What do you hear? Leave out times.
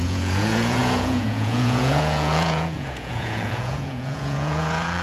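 Off-road buggy engine revving hard under load as the vehicle churns through water and mud.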